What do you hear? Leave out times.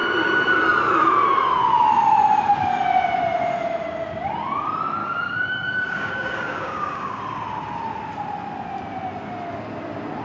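Fire engine's diesel engine running as it pulls out.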